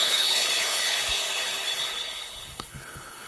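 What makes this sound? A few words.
circular saw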